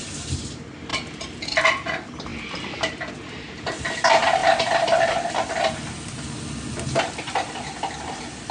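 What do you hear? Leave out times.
Hand-washing a food chopper's parts in a kitchen sink in warm, soapy water: water running and splashing, with scrubbing and scattered clatters and knocks of the parts against the sink.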